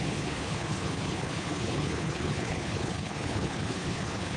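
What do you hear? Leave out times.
Four Wright R-1820 Cyclone nine-cylinder radial engines of a B-17 bomber running together at idle, a loud, steady propeller-engine drone, warming up after a cold start.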